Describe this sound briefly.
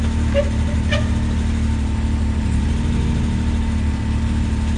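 Side-by-side UTV engine idling steadily.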